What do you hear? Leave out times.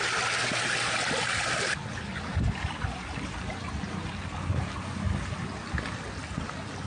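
Water trickling and running along a small stone-lined roadside channel, a steady rush that builds a little.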